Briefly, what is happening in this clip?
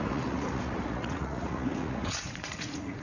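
Low background hiss.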